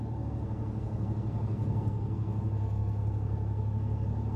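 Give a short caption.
Diesel semi-truck engine running steadily as the truck rolls slowly along, heard from inside the cab.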